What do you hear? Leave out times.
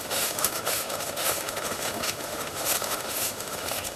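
Wooden spoon stirring and scraping thick, reducing milk in a steel pot as it bubbles on high heat: a steady soft crackle of small pops and scrapes.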